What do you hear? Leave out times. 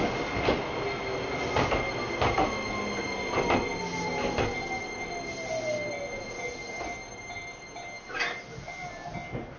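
Alpico Kamikochi Line 20100-series electric train with a Toyo IGBT-VVVF inverter pulling into a station: its wheels click and knock over the rail joints, and the inverter's whine falls steadily in pitch as it brakes. A fast repeating bell-like alarm tone rings throughout.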